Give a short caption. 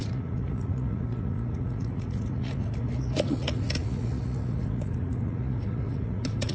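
Kitchen knife cutting rabbit meat off the bone on a cutting board.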